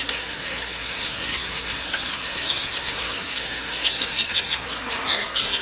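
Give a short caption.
A flock of great-tailed grackles calling, with rapid clicking chatter and squeaky notes coming again and again, and wings fluttering as the birds hop and flap about.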